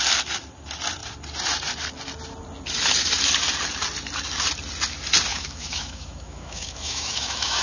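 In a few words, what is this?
leaf litter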